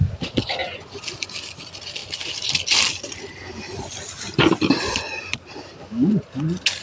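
Scattered rustling and sharp clicks and knocks from a handheld phone being carried through long grass. The loudest click comes about three seconds in.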